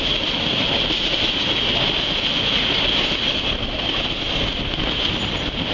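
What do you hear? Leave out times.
Freight train of tank cars rolling past at close range: a steady, loud rumble and rail noise from the wheels, with a constant high-pitched hiss over it.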